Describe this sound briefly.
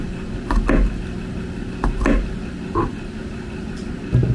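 Kitchen knife cutting peeled garlic cloves on a plastic cutting board: the blade knocks sharply on the board a dozen or more times at irregular intervals.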